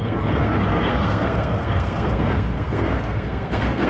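JR West 223 series 5000 electric train: a steady low rumble under an even noise haze, with a few short louder noises in the second half.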